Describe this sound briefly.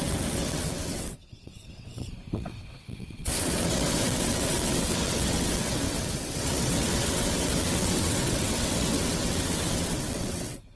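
Hot air balloon's propane burner firing in two long blasts.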